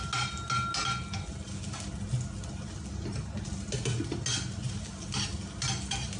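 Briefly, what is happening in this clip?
Metal spatula scraping and clinking against a stainless steel wok while stirring ginger frying in hot oil, with a light sizzle.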